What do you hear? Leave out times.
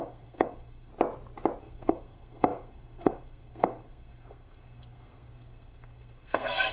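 Chef's knife chopping small gherkins on a plastic cutting board.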